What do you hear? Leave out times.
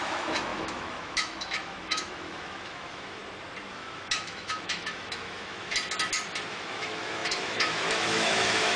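Scattered small metallic clicks and clinks of a nut, bolt and bracket being threaded and handled by hand while fitting a motorbike center stand.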